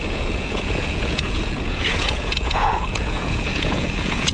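Mountain bike running down a dirt singletrack: tyres rumbling over the trail, with wind buffeting the helmet-mounted camera microphone and a few sharp clicks from the bike rattling over bumps.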